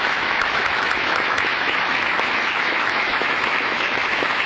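Lecture-hall audience applauding steadily, a dense patter of many hands clapping at the close of a talk.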